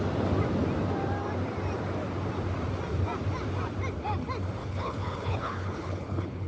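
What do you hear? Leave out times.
Sea surf breaking and washing up a sandy beach, with the scattered calls of a group of fishermen working together.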